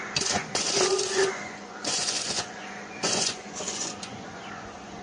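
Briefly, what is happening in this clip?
Electric arc welder laying short tack welds.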